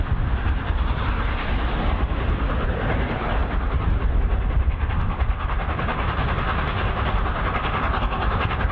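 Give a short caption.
Steam locomotive hauling a passenger train at a distance: a steady rumble and running noise of the train on the rails.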